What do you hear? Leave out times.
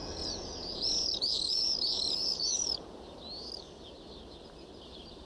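Swifts screaming.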